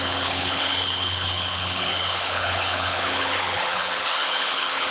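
Harbor Freight dual-action polisher with a 4-inch orange foam pad running steadily at speed setting 4.5, held at medium pressure on a plastic headlight lens to polish out yellowing: an even motor hum with a high whine.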